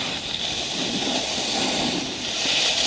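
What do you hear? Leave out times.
Skis carving and scraping over packed snow on a downhill run.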